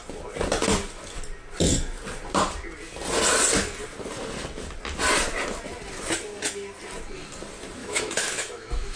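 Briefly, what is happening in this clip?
A sealed cardboard shipping case being cut and opened: a blade slicing through packing tape and cardboard, with irregular scraping, crinkling and several sharp rips and knocks as the flaps are pulled open.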